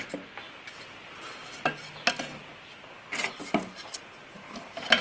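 Wooden mast wedges being set by hand around the rim of a metal tube, knocking and clattering against the metal and against each other in a scattered series of light knocks.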